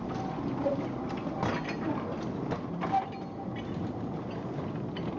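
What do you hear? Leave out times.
Narrow-gauge steam locomotive hauling a train of wooden wagons, the wheels rumbling and clicking over the rail joints.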